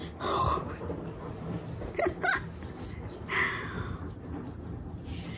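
A cat playing with a toy on a hard laminate floor: scattered taps and knocks, with two short squeaky chirps close together about two seconds in.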